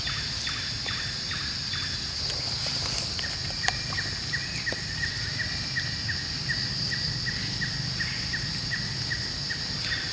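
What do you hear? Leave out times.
Forest ambience: a steady high insect drone over a low rumble.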